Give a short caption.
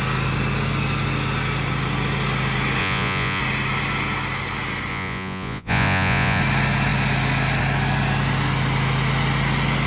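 Toro zero-turn riding mower's engine running steadily while mowing grass.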